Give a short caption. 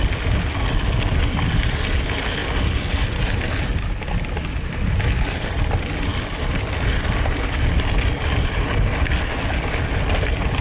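Wind buffeting the action camera's microphone on a moving mountain bike, over the steady rumble of knobby tyres rolling on a dirt track, with scattered small ticks and rattles.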